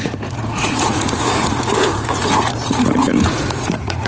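Rustling and scraping of foam packing pieces and foil card packs being dug out of a cardboard box by hand, with irregular small clicks and knocks.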